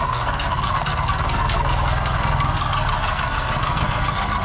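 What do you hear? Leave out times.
Small engine of a working miniature cement concrete mixer running steadily with a fast, even buzz.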